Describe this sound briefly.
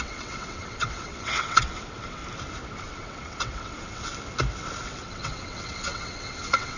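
Scattered sharp clicks and scrapes of a stick and gloved hands clearing soil and leaf litter, over a faint, steady high-pitched whine.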